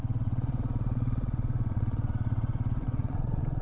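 Motorcycle engine running at a steady cruising speed, heard from the rider's seat, with a fast, even pulse.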